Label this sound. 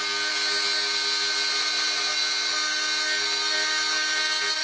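oscillating multi-tool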